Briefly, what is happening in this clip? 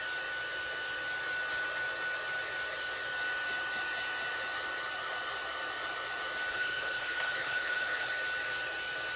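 A few light clicks of tools and paper being handled.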